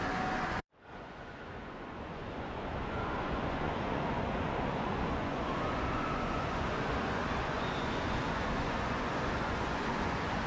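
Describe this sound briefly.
Indoor water park din: a loud, steady roar of water and echoing crowd noise in a large enclosed hall.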